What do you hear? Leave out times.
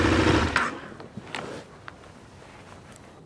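Adventure motorcycle's engine running steadily.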